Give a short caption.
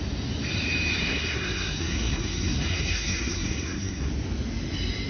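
Freight train of autorack cars rolling by on a curve. Wheels rumble steadily on the rail, and high-pitched wheel squeal comes and goes.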